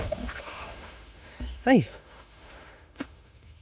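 Handheld camera rig brushing through garden plants: low bumps and scuffs of handling noise that fade to quiet. A man calls "hey" once, about two seconds in.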